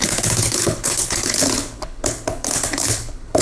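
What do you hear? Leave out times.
Ribbed plastic hose of a 2UUL fume extractor being bent and repositioned by hand, giving a rapid, irregular run of clicks and crackles.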